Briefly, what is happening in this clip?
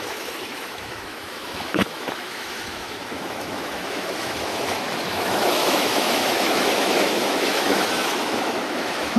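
Small harbour waves washing and swirling against a rock ledge, rising and falling in surges.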